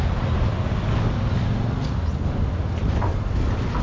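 Steady low rumble of outdoor street background noise, with a few faint clicks and taps.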